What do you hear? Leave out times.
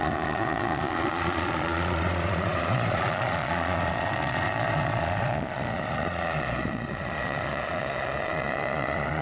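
Paramotor engines and propellers running as powered paragliders fly low past, the engine pitch rising and falling several times as they pass close by.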